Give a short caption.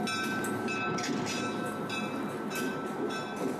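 Excursion train cars rolling slowly on the rails: the wheels clatter and click irregularly over the track.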